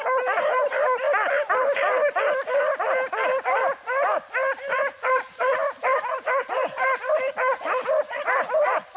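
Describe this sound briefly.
A pack of beagles baying without a break while running a rabbit's track, several voices overlapping: the hounds are on the scent and the chase is coming on.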